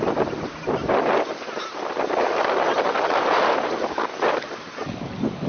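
Wind buffeting the microphone in gusts, a rushing noise that swells and fades about once a second.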